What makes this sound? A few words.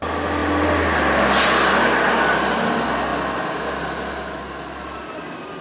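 electric train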